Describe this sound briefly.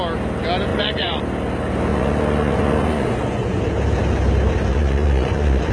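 Swamp buggy engine running under way, a steady drone heavy in the low end.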